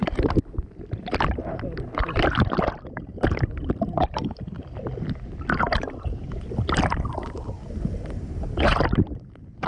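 Seawater sloshing and slapping against a surfboard in uneven surges, over a steady low rumble.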